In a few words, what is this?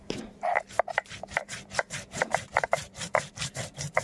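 grinding stone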